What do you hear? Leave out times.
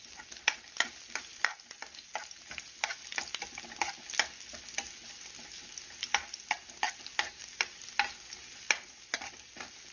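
Chopped garlic sizzling in olive oil in a white nonstick frying pan while a metal spoon stirs it, with frequent sharp clicks of the spoon against the pan.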